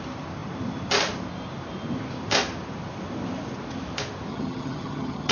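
Steam-powered sawmill standing between cuts: a low steady machinery hum with five short, sharp hissing bursts at roughly one-and-a-half-second intervals.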